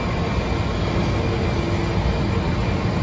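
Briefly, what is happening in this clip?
Washington Metro train pulling into an underground station. The wheels rumble steadily on the rails.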